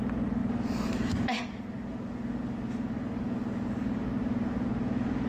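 A woman's single short, sharp vocal 'eh' about a second in, falling quickly in pitch, over a steady low hum in the room.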